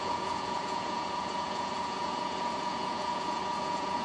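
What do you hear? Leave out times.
Small flat-die feed pellet mill running under its electric motor, pressing feed into pellets: a steady mechanical hum with a constant whine.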